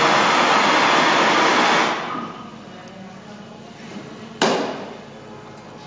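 A handheld gas blowtorch hissing loudly for about two seconds as its flame heats the tractor engine before starting, then fading out. A sharp knock follows about four and a half seconds in, and another at the very end.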